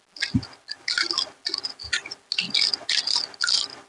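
A person chewing a mouthful of rice and fish eaten by hand, very close to the microphone: wet, clicky mouth sounds in quick clusters, thickening toward the end.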